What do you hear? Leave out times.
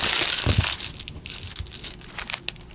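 Foil wrapper of a Panini Prizm football card pack crinkling and tearing as it is ripped open and handled, in irregular crackly bursts.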